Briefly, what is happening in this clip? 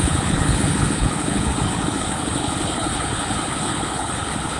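Heavy trucks and other road traffic passing on a wet road.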